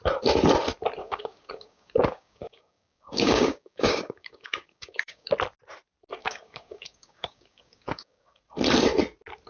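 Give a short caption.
Close-up eating sounds of spicy noodle soup: irregular slurps of broth and noodles from a plastic ladle spoon, and chewing, with a few short clicks between them.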